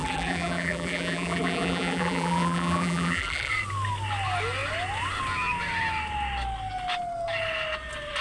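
Fire-brigade vehicle's siren wailing, its pitch sliding slowly up and down over several seconds per sweep. A long steady horn blast sounds from about a second in to about three and a half seconds in, the loudest part, over a constant low engine rumble.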